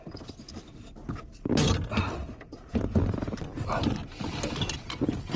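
Metal clunks and knocks of a steel clutch pedal assembly being worked into place under a car's dashboard, the sharpest knock about one and a half seconds in.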